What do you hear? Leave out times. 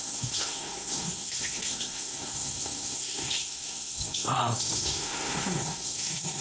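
Shower spray running steadily, a constant hiss of falling water with small splashes as it hits the bathers.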